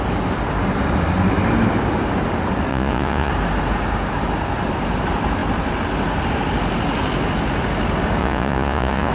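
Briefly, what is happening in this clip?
Steady rumble of road traffic: a continuous wash of passing vehicles with a low engine drone.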